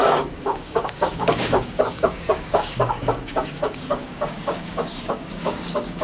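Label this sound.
hen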